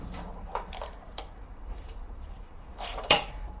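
Small metal clinks of a steel pinch bolt and a Torx socket tool being handled at a motorcycle's front fork leg: a few light ticks, then one louder ringing metallic clink about three seconds in.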